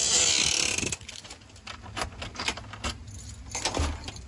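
A bunch of keys jangling for about a second, followed by a string of light clicks and knocks as a front door with a round metal knob is unlocked and opened.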